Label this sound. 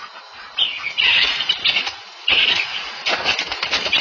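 duck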